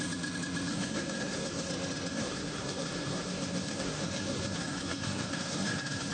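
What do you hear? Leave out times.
Rupp snowmobile's two-stroke engine idling steadily on its first run in nearly 50 years.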